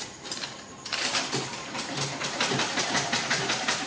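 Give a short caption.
Sewing machine stitching.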